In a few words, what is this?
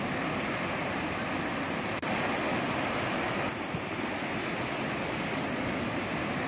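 ocean waves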